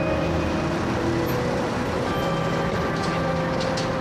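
Steady low rumble of city street ambience, with a few faint held tones over it and a couple of light clicks near the end.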